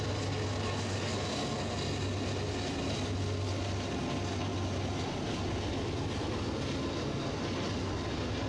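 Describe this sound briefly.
Freight train passing.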